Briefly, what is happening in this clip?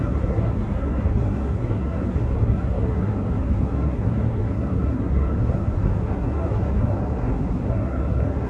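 Boat engines running with a steady low drone and a constant hum.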